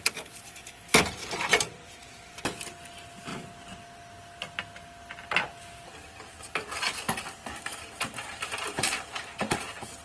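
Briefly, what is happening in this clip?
Scattered clicks, knocks and scrapes of hand tools and loose parts on a rusted steel computer case as it is taken apart.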